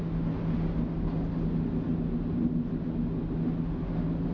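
Berlin S-Bahn class 480 electric train running, heard inside the passenger car: a steady rumble with a constant low drone on top, which the uploader finds oddly droning.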